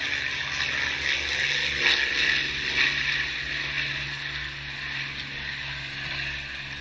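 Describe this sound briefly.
A steady drone of piston-engined propeller aircraft running on the airfield.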